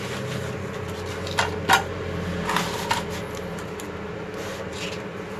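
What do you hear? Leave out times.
A few sharp metallic clinks and knocks as metal tools are handled and set down.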